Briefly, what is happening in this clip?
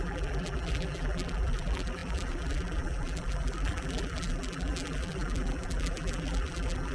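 Steady roar of a waterfall: an unbroken rush of falling water with a deep rumble underneath, constant in level.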